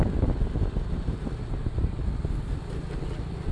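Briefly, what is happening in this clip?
Small engine of a homemade four-wheel racing kart revving.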